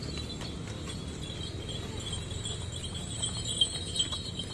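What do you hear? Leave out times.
Small bells jingling, with scattered sharp clicks, over a low rumble that fades away.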